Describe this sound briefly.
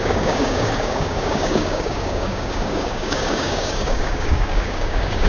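Sea water washing and sloshing against the rocks of a stone jetty.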